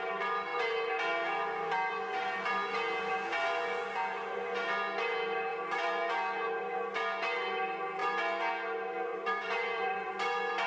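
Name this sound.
church bell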